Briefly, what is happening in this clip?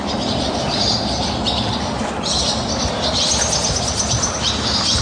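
Many small birds chirping continuously, high-pitched and busy, over a low steady background rush, with a few short low knocks.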